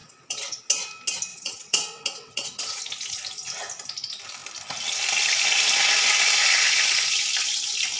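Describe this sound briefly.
Batter-coated pui (Malabar spinach) leaf fritter deep-frying in hot oil in an aluminium kadai.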